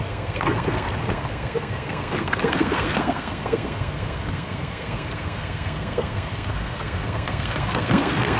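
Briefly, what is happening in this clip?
A kayak drifting on a calm river, with a steady rush of wind on the microphone.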